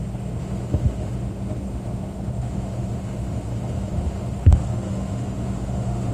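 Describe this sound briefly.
A steady low hum with scattered sharp knocks and taps.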